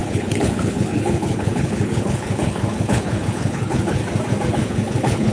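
Engine idling steadily, with a rapid, even putter.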